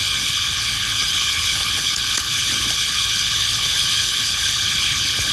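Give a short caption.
Steady outdoor hiss, with three sharp clicks of the metal camping rack's poles and frame being handled.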